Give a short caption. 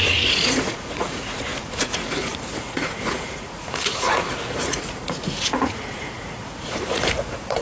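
Hands handling a leather moccasin while working a lacing cord through its holes: leather and cord rustling.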